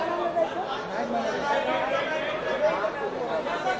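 Many voices talking and calling out over one another, a crowd's chatter with no single speaker standing out.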